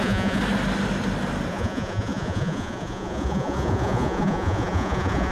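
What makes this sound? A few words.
vehicle engine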